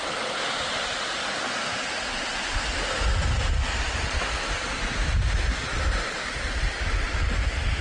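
Steady rush of falling water from waterfalls cascading down the cliffs. About three seconds in, gusts of wind start buffeting the microphone in uneven low bursts.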